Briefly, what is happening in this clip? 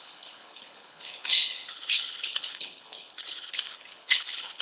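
A Rottweiler pushing a hard plastic ball over grass with its muzzle and paws: irregular short knocks and scrapes against the plastic.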